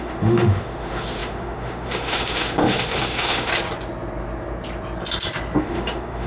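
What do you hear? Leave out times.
Eating sounds at a table: chopsticks and spoons clicking against ceramic bowls.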